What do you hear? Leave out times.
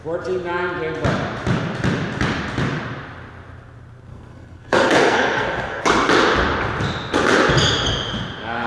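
Squash rally.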